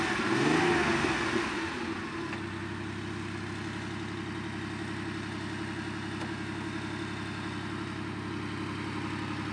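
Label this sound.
car engine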